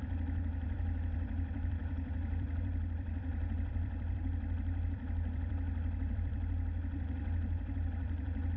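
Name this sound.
motorcycle engine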